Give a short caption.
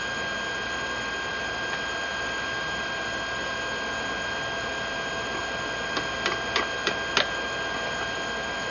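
Small electric blower feeding air to a backyard forge fire, running with a steady hum and whine.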